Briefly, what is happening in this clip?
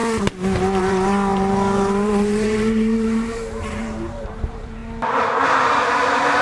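Renault Clio R3 rally car's engine held at high revs as it passes flat out on a tarmac stage.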